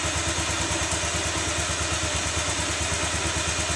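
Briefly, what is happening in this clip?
Automatic scooter's single-cylinder engine idling steadily, with an even, rapid exhaust pulse.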